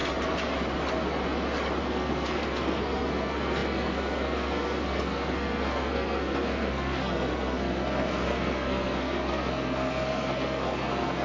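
Large industrial meat mincer running, a loud steady mechanical drone with a low motor hum and scattered faint clicks.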